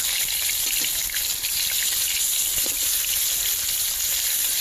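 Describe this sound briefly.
Pieces of japani puti fish sizzling in hot oil in an iron kadai, with a few clicks and scrapes of a steel spatula.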